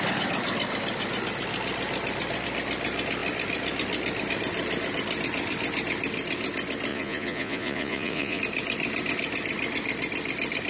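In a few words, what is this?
car engine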